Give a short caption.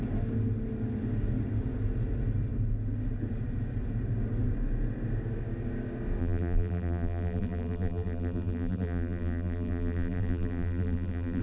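Scion FR-S's flat-four engine under hard track driving, heard from inside the cabin over a steady low rumble of road noise. Its pitch rises and falls a few times as it accelerates and eases off for corners.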